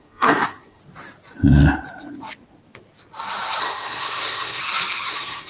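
Hand and paper rubbing across a pastel painting on paper: a steady dry hiss lasting about two and a half seconds in the second half.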